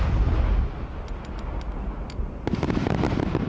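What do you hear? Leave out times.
Aerial firework shells bursting.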